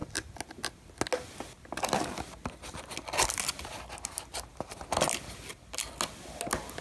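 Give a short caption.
Fingernails scratching at and peeling clear adhesive tape seals off a cardboard cable box, with short tearing and ripping sounds and the rustle of the box being handled.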